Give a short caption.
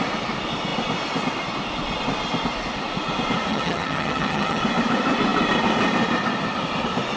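A JR Freight container train's flat wagons rolling past at close range, with a fast, even clatter of wheels over the track.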